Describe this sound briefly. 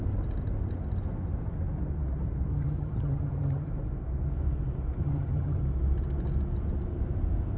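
Car cabin noise while driving: a steady low rumble of engine and tyres on the road, with a few faint clicks and rattles.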